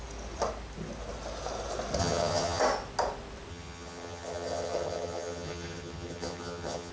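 Small toy BB-8 droid's drive motor whirring softly in spells as it rolls about on a hardwood floor, with a few sharp knocks, the loudest about three seconds in.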